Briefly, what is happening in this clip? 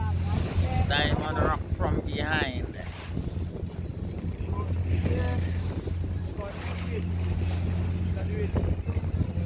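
A boat's engine droning steadily, with wind buffeting the microphone and the rush of water past the hull.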